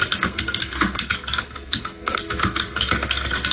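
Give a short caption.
Continuous typing on a custom top-mount tenkeyless mechanical keyboard (LifeZone LZ XE) with an aluminium plate, lubed and filmed Cherry MX Brown tactile switches and GMK ABS keycaps. It is a dense, unbroken stream of keystroke clacks.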